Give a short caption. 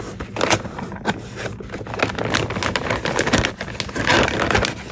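Stiff embossed vacuum-sealer bag crinkling and crackling as it is handled and packed with pieces of pork back bone.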